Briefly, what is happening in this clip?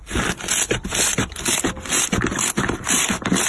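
Hands squishing slime.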